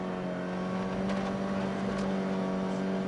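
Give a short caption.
Volvo 240 rally car's engine heard from inside the cabin, pulling hard at a steady, slowly rising pitch on a gravel stage, with scattered clicks of gravel hitting the car.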